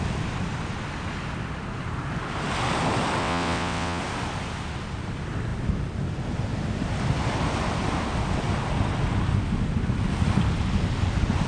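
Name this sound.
surf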